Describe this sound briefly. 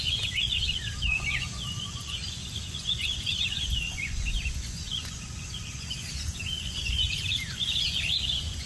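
Outdoor ambience of many small birds chirping and twittering in irregular bursts, with wind rumbling on the microphone. A few sharp clicks and knocks come from the mess tin and utensils being handled.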